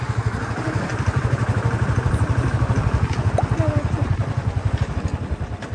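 Motorcycle engine running at riding speed with a rapid, even low beat, under a steady rush of wind and road noise.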